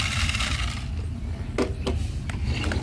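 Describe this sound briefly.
The small electric motor and plastic gearbox of a toy remote-control racing car whir in four bursts as its wheels are run from the transmitter.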